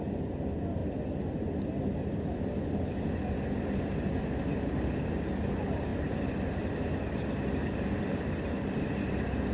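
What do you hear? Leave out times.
Inside a KiHa 40 diesel railcar: the diesel engine's low, rhythmic throb under steady rail and running noise.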